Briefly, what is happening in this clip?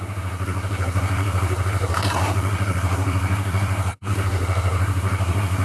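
A steady, low hum with a fast, even pulse, like a small motor running.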